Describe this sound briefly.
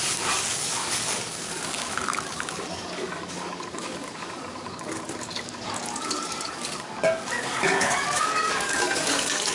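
Coconut milk, squeezed from grated coconut, pouring and splashing through a wire-mesh strainer into an aluminium pot.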